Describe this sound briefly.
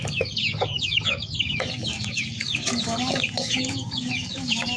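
Chickens peeping and clucking: a dense run of short, high, falling chirps with lower clucking calls, broken by scattered sharp clicks.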